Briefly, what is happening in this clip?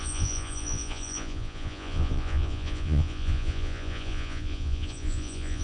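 Mountain bike rolling fast down a rough dirt and gravel track: tyre rumble and rattling over stones, with wind buffeting the body-mounted microphone.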